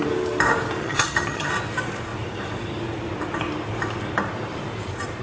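A wooden spoon scraping and tapping in a stainless steel pan as fried cashews and raisins are scooped into a small steel bowl, giving a few light clicks and clinks over a faint sizzle of hot ghee.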